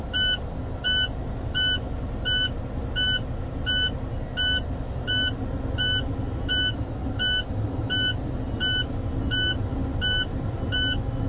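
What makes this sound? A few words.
warning buzzer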